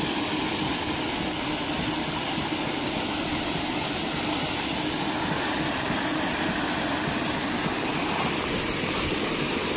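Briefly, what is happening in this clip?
Paddlewheel aerators running on a shrimp pond: a steady motor hum under continuous splashing and churning water.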